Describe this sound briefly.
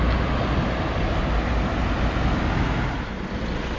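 Road traffic passing along a street: cars driving by.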